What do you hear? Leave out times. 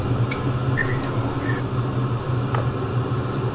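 A steady mechanical hum, like a kitchen fan, with a few light clicks and taps of a spoon as stir-fried vegetables are served from a wok into a plastic container.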